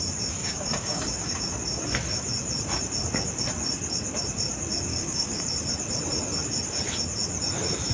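Cricket chirping steadily: a faint, high-pitched trill pulsing about four times a second.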